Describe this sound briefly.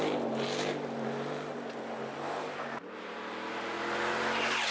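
2013 Ford F-150 Raptor's 6.2-litre V8 exhaust, with valved mufflers and the resonator deleted, revving hard as the truck slides through dirt.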